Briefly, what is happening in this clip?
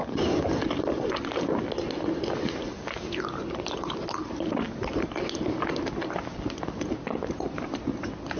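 Close-miked eating of mousse cake: soft, sticky chewing with many sharp wet mouth clicks and smacks.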